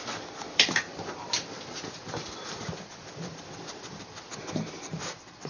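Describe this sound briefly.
Hands rustling and working through a puli's corded coat, pulling apart the cords, with irregular soft crackles and scrapes.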